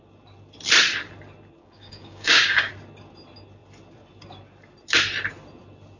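Kitchen knife slicing through baby corn onto a cutting board: three separate cuts a second and a half to two and a half seconds apart, each starting sharply and fading within about half a second.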